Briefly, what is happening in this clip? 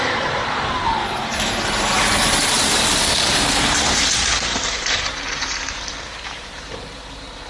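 A car engine running.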